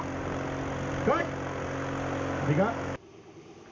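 A steady, low engine-like hum carries through, with several short high cries in a woman's voice over it, the loudest just at the start. The hum cuts off suddenly a little over two and a half seconds in.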